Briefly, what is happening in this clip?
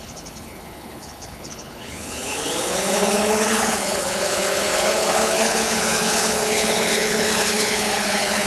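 DJI Phantom 2 quadcopter's propellers buzzing in flight.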